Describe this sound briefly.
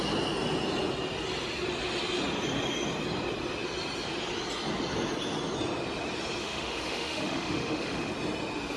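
New York City subway E train approaching through the tunnel and running into the station, with a steady rumble.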